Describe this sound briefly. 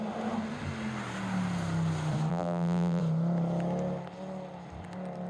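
Audi TT RS rally car's turbocharged five-cylinder engine revving hard. Its pitch rises and falls repeatedly through gear changes and lifts.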